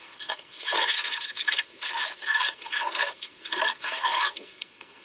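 Paper towel damp with rubbing alcohol scrubbing the dusty blades and frame of the xTool S1 laser's rear exhaust fan. Quick scratchy rubbing strokes come in short bunches and stop about four and a half seconds in.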